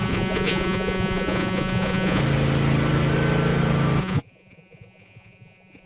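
Steady hum and hiss of a large store's ventilation, with a single sharp click about half a second in. About two thirds of the way through it cuts abruptly to much quieter outdoor night air, with night insects trilling steadily.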